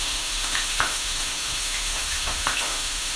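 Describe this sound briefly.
Diced raw chicken breast sizzling in hot oil in a frying pan, the sizzle starting as the pieces go in and running on steadily. A few sharp clicks and taps stand out as more ingredients are scraped in off a cutting board.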